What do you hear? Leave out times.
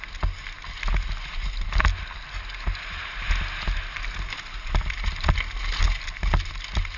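Downhill mountain bike descending a dry dirt and leaf-litter trail at speed: tyre noise and frequent sharp knocks and rattles from the bike over rocks and roots, with wind buffeting a helmet-mounted microphone as a constant low rumble.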